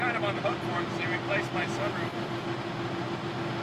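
A man's voice talking faintly at a distance, too low for the words to come through, over a steady low hum.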